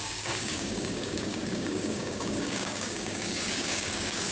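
Prawns and squid sizzling in hot oil in a wok, with clinks and scrapes of a metal wok spatula against the pan. The sizzle grows louder near the end as sauce is poured in.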